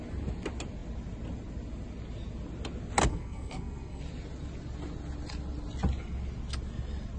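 Steady low rumble inside a small car's cabin, with a handful of scattered clicks and one sharper knock about three seconds in, as a handheld phone is moved around the cabin.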